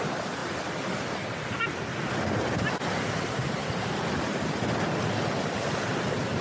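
Sea surf washing and breaking against the rocks below, a steady rushing, with some wind on the microphone.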